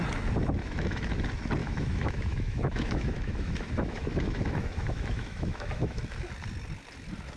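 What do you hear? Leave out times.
ProPain Tyee enduro mountain bike riding down a dirt trail: tyres rolling, the frame and chain rattling over bumps with many short knocks, and wind buffeting the microphone.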